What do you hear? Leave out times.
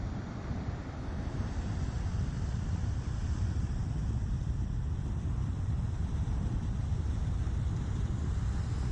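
A car driving through deep floodwater on a road.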